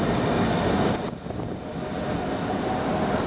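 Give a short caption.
V250 high-speed electric trainset pulling away, its drive giving a steady whine that rises in pitch in steps as it gathers speed, over the running rumble of its wheels on the rails.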